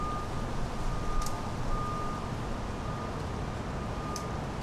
Oakland, CA, USA - The Empty Pond